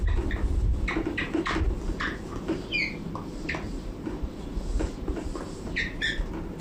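Whiteboard eraser wiping across the board in a series of short rubbing strokes with a few small squeaks, busiest in the first half and thinning out after.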